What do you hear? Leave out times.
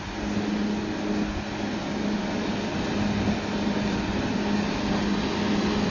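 Wheel loader's diesel engine running steadily under load, a constant drone, as its front plow blade pushes through a bank of snow.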